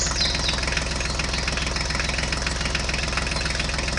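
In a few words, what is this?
engine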